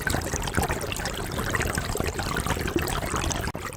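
River water trickling and splashing, a steady wash full of small quick splashes; it drops and fades out near the end.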